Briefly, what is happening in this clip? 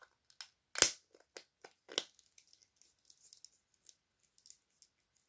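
Hands unwrapping and fiddling with a small collectible toy: scattered crinkling and tearing of its wrapping, with a few sharp clicks.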